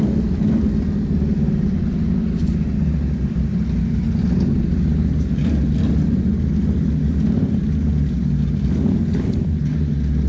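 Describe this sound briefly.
ATV engine running loud and close to the microphone, a steady low drone with small rises and falls in speed as the quad rolls over pavement and sits at a stop.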